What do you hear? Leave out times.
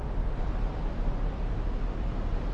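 Steady rushing of water churned up by a cruise ship's thrusters as the ship pulls away from its pier, with a deep rumble underneath.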